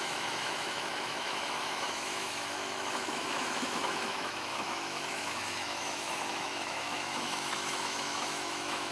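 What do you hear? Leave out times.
Electric vibrating motor running steadily on a homemade compost sifter, shaking its wire-mesh screen with a constant mechanical hum.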